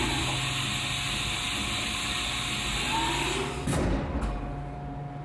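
Haas TM-1p mill's automatic tool changer swapping tools in the spindle: a steady rushing hiss with a faint rising and falling whine for about four seconds, then a sharp clunk as the new tool is seated. A short high beep sounds near the end.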